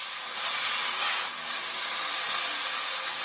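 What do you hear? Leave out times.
Cutting torch hissing steadily as it cuts through the steel body of a 1937 Lincoln Zephyr.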